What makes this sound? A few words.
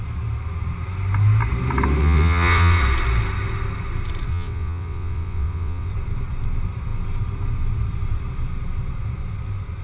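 car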